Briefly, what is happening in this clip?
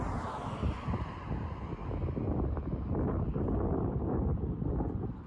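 Wind buffeting the microphone of a phone carried on a moving bicycle, with road traffic passing.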